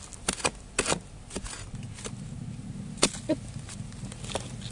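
A hand spade chopping and scraping into hard, stony red clay to dig out a bamboo shoot: a series of sharp strikes, several close together in the first second and a half, then a few more spaced out. A low steady hum sits underneath from about two seconds in.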